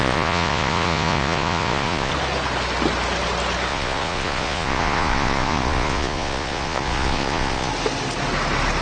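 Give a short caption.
Diesel engine of a Scania 4x4 truck running steadily as it drives through a shallow stream, with rushing water.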